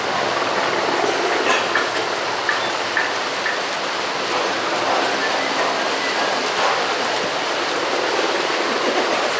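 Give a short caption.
Heavy rain falling steadily.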